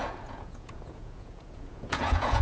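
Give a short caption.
Quad bike (ATV) engine: a short burst of engine noise, a quieter pause.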